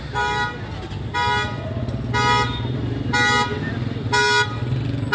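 Car horn sounding in short, evenly spaced beeps about once a second, six in a row, over a steady low street-traffic rumble.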